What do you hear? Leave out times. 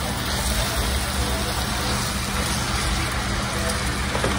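Yellowtail fish sizzling steadily in hot oil in a skillet.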